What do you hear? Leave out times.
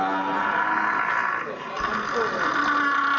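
Wordless vocal sound poetry: a man's voice holding steady droning tones.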